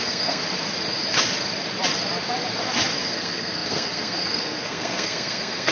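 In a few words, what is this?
knocks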